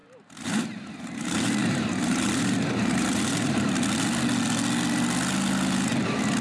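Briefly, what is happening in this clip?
Multi-engine modified pulling tractor's supercharged engines at full throttle under load.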